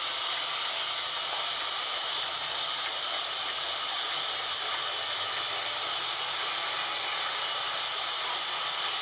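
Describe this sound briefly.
Large sawmill band saw running and cutting through a thick timber baulk: a steady, loud, high hiss.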